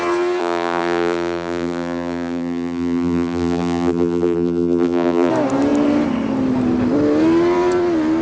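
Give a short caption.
Subaru BRZ's flat-four engine revving hard and easing off again and again as the car accelerates and slows through an autocross course, its pitch rising and falling several times.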